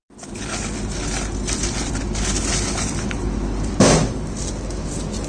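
Steady background noise with light clatter, briefly cut out just after the start, and one loud sharp knock about four seconds in.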